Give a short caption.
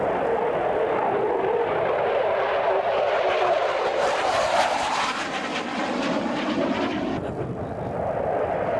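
A military jet fighter flying display passes.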